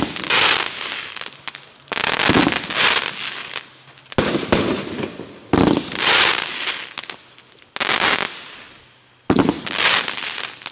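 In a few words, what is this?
fireworks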